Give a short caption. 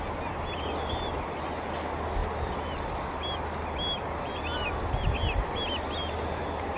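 A huge wheeling flock of waders: a steady, dense wash of sound from the massed birds.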